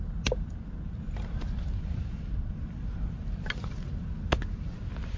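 Wind buffeting the microphone as a steady low rumble, with a few sharp clicks and knocks spread through it.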